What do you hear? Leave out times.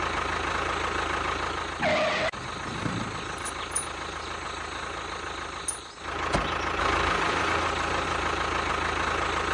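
Tractor engine running steadily at idle.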